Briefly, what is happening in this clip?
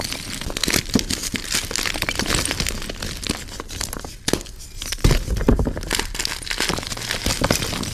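Blocks of gym chalk being crushed and crumbled between the fingers: a dense, continuous crunching and crackling with frequent sharp snaps as pieces break.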